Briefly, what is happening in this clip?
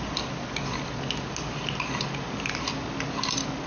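Kittens crunching small dry cat treats and knocking a wobbling treat-dispensing ball on a tile floor: scattered small crunches and clicks throughout, over a steady low hum.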